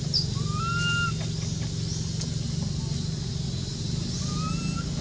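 A steady low mechanical hum, like an engine running. Twice, a short whistle-like call rises and then holds level, once about a second in and once near the end.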